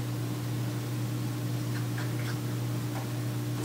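Steady low appliance hum with a few faint ticks about two seconds in and one sharp click near the end.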